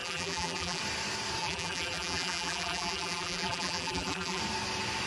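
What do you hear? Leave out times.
Sawmill saw and its electric drive motor running steadily, a constant loud hum and whine with no break.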